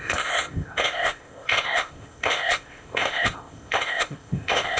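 iPad camera shutter sound played by the iMotion HD stop-motion app, a short two-part click repeating evenly about every 0.7 s, once for each frame the app captures automatically.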